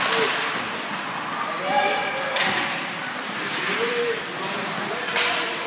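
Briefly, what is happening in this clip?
Spectators' and players' voices calling out in an ice hockey arena, with a few sharp knocks from sticks and puck during play.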